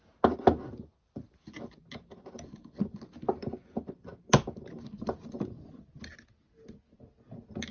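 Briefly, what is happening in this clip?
Irregular clicks and knocks of hard plastic parts as an opened cordless drill's housing and motor brush holder are handled and worked apart with a small screwdriver, with a few sharper snaps among them.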